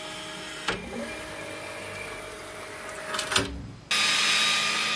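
xTool D1 Pro diode laser engraver homing: its stepper motors whine steadily as the laser head travels, with a click about a second in and a few more clicks around three and a half seconds. About four seconds in, the sound changes abruptly to a louder, steady hum with a higher tone.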